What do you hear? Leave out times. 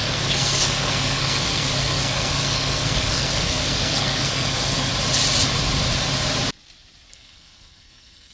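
Loud steady rushing noise from a firefighting hose jet and the wildfire, with a steady low engine hum from a pump running underneath.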